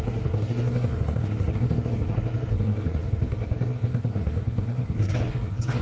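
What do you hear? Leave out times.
Suzuki LT4WD 250 QuadRunner's single-cylinder four-stroke engine idling steadily with the idle turned up a little, running pretty good on the correct carburetor.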